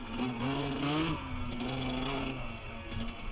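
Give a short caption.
Yamaha YZ125 two-stroke single-cylinder engine being ridden hard, revving up and dropping back again and again as the rider accelerates, shifts and brakes round the track, over a low rumble of wind and ground noise.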